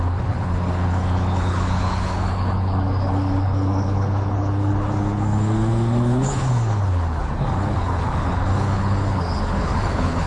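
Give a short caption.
Turbocharged VQ35DE V6 of an Infiniti G35 coupe droning at steady revs, heard from inside the cabin.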